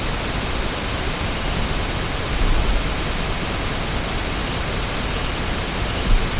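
Steady hiss of recording noise, an even static-like wash with no other distinct sound.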